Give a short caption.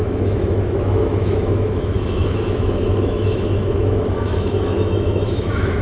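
Steady low hum of room background noise, unchanging throughout.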